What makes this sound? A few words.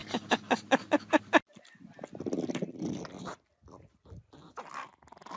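dog chewing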